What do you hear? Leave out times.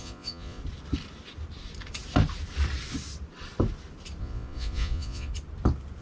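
Large dressmaking shears cutting thin lining fabric.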